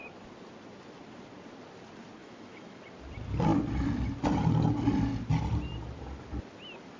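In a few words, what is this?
animal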